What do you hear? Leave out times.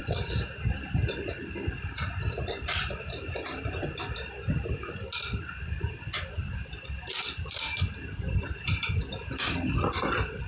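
Irregular clicks, taps and light rattles of small plastic and metal parts and wires being handled while an electric fan is wired up, with a few sharper knocks scattered through.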